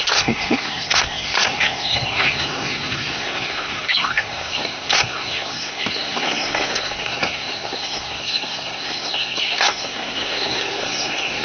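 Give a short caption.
Bush ambience: many birds chirping and calling steadily.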